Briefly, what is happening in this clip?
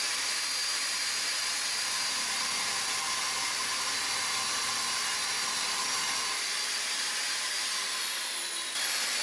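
Angle grinder with a large disc cutting into the wall, raising thick dust.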